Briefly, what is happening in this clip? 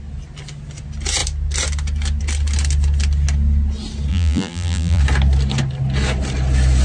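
Incense sticks rustling and clicking as they are counted out of a bundle by hand, with the crinkle of a plastic bag.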